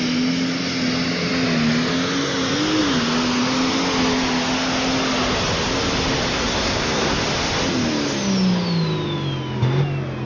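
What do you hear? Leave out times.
A Case IH super stock pulling tractor's turbocharged diesel engine runs flat out under full load as it drags the sled, its pitch held high and wavering briefly mid-pull.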